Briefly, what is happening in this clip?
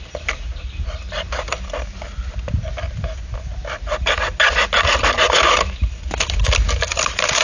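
A large knife blade sawing and scraping through a thin plastic drink bottle in short rasping strokes, in clusters with brief pauses.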